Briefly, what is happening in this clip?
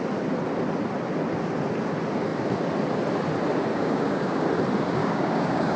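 Volcanic fumarole steam vents hissing and rushing steadily as steam and hot water escape from the ground, the vents running vigorously.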